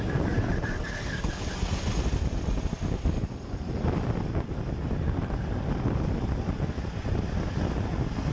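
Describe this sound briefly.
Go-kart engine running at speed.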